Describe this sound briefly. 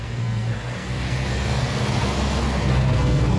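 A motor vehicle's engine running close by with road noise, getting steadily louder as it approaches.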